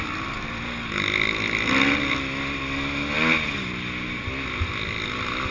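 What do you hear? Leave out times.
Enduro motorcycle engine running on a rough dirt trail.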